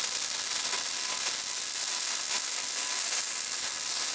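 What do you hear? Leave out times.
Millermatic 211 MIG welder arc, using 75/25 argon-CO2 gas on mild steel, crackling and sizzling as a bead is laid.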